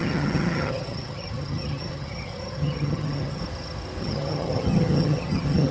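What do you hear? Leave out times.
Insects chirping in a steady, evenly pulsed high trill, with low rumbling that swells and fades several times underneath.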